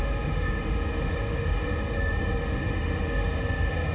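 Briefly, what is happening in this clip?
Airbus A319 jet engines heard from inside the passenger cabin at takeoff power during liftoff and climb.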